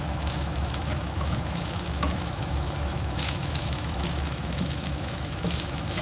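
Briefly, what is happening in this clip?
Rice sizzling and frying in a nonstick pan while a wooden spatula stirs and scrapes it, with occasional sharp clicks of the spatula against the pan.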